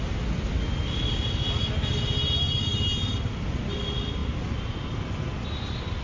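Road traffic and engines running with a steady rumble, over which a horn sounds a series of high toots: one long toot in the first half, then three short ones.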